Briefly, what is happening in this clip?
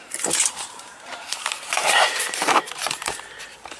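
Clear plastic sheeting crinkling and rustling as it is handled and pulled aside, in irregular bursts with scattered sharp clicks and knocks.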